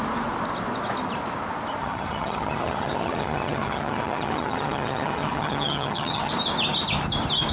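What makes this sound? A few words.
bird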